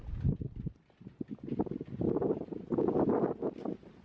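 Wind buffeting a handheld phone's microphone during a walk, coming in uneven gusts that dip about a second in and are strongest in the second half.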